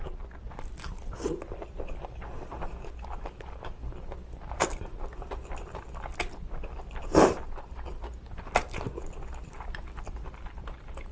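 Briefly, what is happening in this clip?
Close-miked eating of spicy cold noodles.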